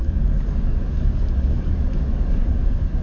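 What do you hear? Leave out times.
Steady low road and engine rumble heard inside the cabin of a moving Toyota HiAce van.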